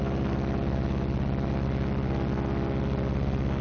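Martin B-26 Marauder's Pratt & Whitney R-2800 radial engine and propeller running steadily during a ground run-up, a loud, even drone with a fast pulse.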